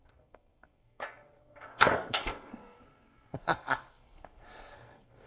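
Small plastic staircase pieces with strong magnets inside being handled: a sharp click about one and a half seconds in, then a few lighter clicks.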